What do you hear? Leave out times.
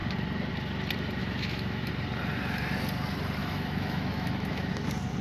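Auto-rickshaw underway: its engine runs at a steady drone, with frequent small rattles and clicks from the vehicle.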